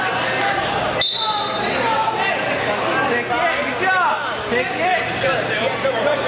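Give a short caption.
Many voices talking and calling out at once, echoing in a crowded gymnasium during a wrestling match. Short, high, single-pitch whistle blasts cut through several times.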